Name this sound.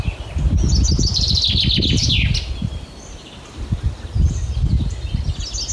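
bird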